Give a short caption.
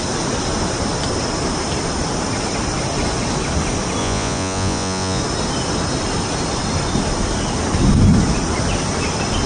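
Forest ambience: a steady high insect chorus.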